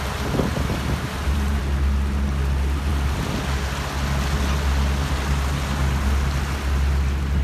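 Outboard motor running steadily as the boat travels at speed. A low, even engine hum sits under a broad rush of water from the wake.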